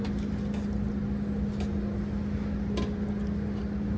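Steady low machine hum, with a few light clinks of a metal serving spoon against steel buffet trays.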